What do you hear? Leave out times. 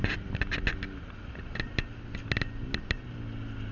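Small ATV engine running at low throttle as it rides past on a gravel trail.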